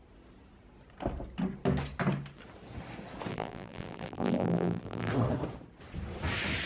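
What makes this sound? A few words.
handling noise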